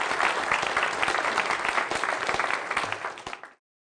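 Audience applauding in a lecture hall, a dense patter of many hands clapping that thins slightly and then cuts off suddenly near the end.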